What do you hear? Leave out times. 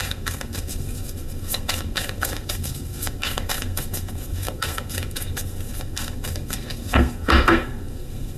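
A deck of tarot cards being shuffled by hand: a long run of irregular soft flicks and clicks.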